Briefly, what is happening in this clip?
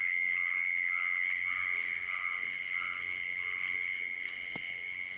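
A chorus of field insects calling from the rice paddy.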